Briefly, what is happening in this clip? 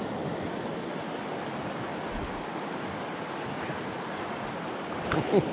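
Fast mountain creek running over rocks: a steady rush of water.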